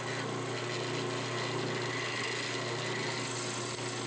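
Benchtop drill press running steadily with an even motor hum as a small bit drills an oil hole through a lathe saddle.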